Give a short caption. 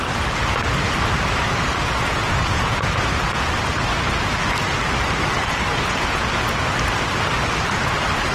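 Steady rain falling, with scattered drops tapping close to the microphone and a couple of sharper, louder taps.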